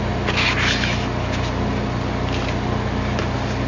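Paper journal pages and cards being handled and turned, with a rustle about half a second in and a few light paper ticks after, over a steady low hum.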